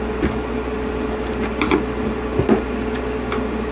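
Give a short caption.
Plastic clicks and taps as a screwdriver prises at the catches on the back cover of a Mercedes Vito W639 instrument cluster. The clicks come irregularly, a few of them sharper than the rest, over a steady hum.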